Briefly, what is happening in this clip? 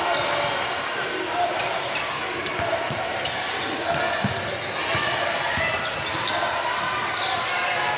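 Live indoor basketball game: a basketball being dribbled on a hardwood court with sharp bounces, under steady overlapping crowd chatter and shouts from spectators, all echoing in a large gym.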